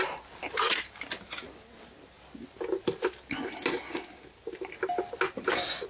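Small clicks and knocks of a plastic connector and its wires being handled and fitted together by hand, a few sharper clicks among lighter ticks and rattles.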